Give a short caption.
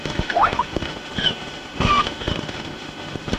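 Gulls calling: a few short, falling cries.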